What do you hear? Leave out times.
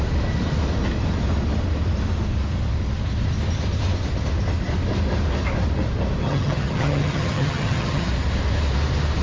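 Freight train of gondolas loaded with steel pipe rolling past, a steady loud rumble of wheels on rail with clickety-clack over the rail joints.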